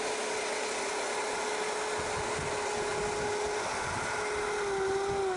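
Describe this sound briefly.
Four 70 mm eleven-blade electric ducted fans on a scratch-built RC Convair 880 airliner model running at high power with a loud, steady whine made of several tones.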